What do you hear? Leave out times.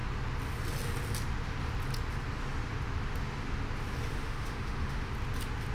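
Blue painter's tape being peeled off a plexiglass printing plate, a few faint crackles scattered through, over a steady low background rumble that is the loudest sound.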